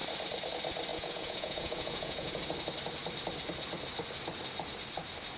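Model mine engine running on compressed air: a steady hiss of air leaking from its unsealed joints, with a fast, even chuff of exhaust strokes. The strokes slow and fade over the last couple of seconds, and the hiss cuts off just before the end.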